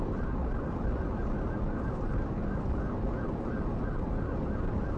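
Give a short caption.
Police cruiser's siren sounding in a fast, evenly repeating cycle throughout. Under it is a heavy, steady rumble of wind and road noise from driving at about 100 mph.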